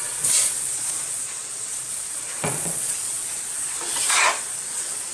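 A spoon stirring and scraping poha (flattened rice) in a nonstick frying pan: a few soft swishes, with one sharp knock against the pan a little under three seconds in.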